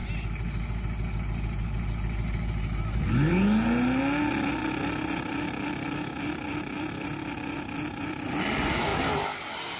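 A twin-turbo Ford F-150 and a Whipple-supercharged Jeep Trackhawk idling at the start line, then launching about two and a half seconds in with a sharp rising rev and a jump in loudness. The engine note holds high and swells again near the end as they pass close, then drops away suddenly.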